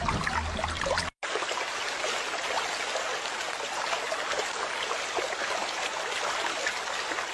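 Steady sound of a babbling stream, running water without a break, cut off for a moment about a second in and then going on unchanged.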